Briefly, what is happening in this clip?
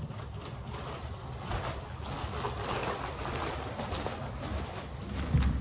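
Low wind rumble on the microphone.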